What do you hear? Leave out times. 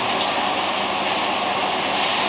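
Marinated tuna sizzling steadily in a hot frying pan.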